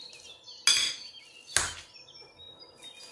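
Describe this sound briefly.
Stainless-steel wire potato masher mashing boiled potatoes in a ceramic bowl.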